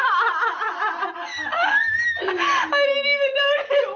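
Two young women laughing hard, the laughter wobbling up and down in pitch, then a voice holds one high, steady note for about a second near the end.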